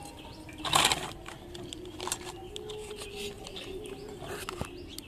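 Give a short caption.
Plastic toys being handled: scattered light clicks and knocks.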